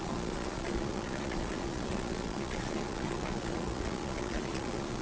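Pen writing on paper: faint, irregular scratching strokes as a word is handwritten, over a steady low hum.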